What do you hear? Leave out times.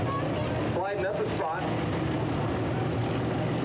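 A field of IMCA Sport Modified dirt-track race cars running around the oval, their engines a loud, steady drone.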